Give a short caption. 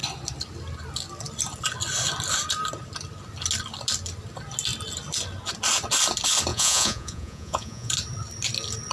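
Close-miked eating sounds: chewing and wet mouth clicks, with the squish of a hand mixing rice and curry gravy on a steel plate.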